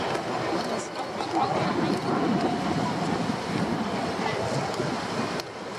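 Steady rushing of water and wind around a small boat moving over choppy sea, with a low rumble under it.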